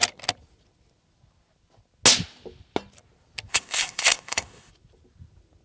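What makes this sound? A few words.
rifle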